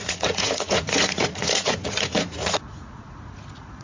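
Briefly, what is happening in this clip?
Slime pressed and squeezed by hand, with the crackling and popping of trapped air bubbles.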